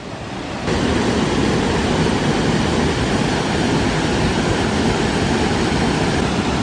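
Waterfall pouring into a plunge pool: a steady rushing hiss of falling water, which gets louder about half a second in.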